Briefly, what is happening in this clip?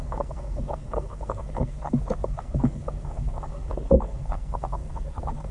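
Muffled underwater sound in an aquarium, picked up by a camera submerged in the tank.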